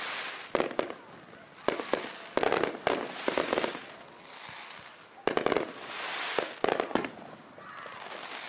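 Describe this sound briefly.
Aerial fireworks shells bursting one after another: clusters of sharp bangs and pops, alternating with stretches of crackle from the bursting stars.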